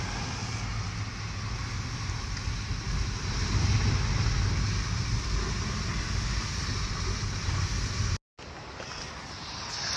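Car cabin noise while driving on a wet, slushy road: a steady low engine and road rumble with tyres hissing through the water. About eight seconds in it cuts off abruptly, and wind noise on the microphone follows outdoors.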